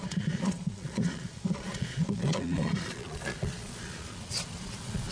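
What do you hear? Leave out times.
Irregular clicks, scrapes and knocks of small metal hardware being handled as a brass plug is worked into its fitting in a boat's floor, over a steady low rumble of wind on the microphone.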